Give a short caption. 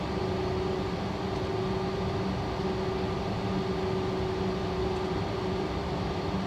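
Steady cockpit noise of a Cessna Citation Latitude business jet on approach: airflow and the hum of its two Pratt & Whitney Canada PW306D1 turbofans, with a low steady tone that wavers slightly.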